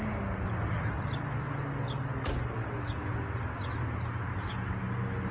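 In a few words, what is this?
engine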